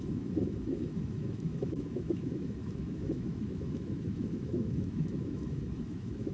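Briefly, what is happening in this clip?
Muffled underwater ambience: a steady, low rumbling wash of water noise with no distinct events.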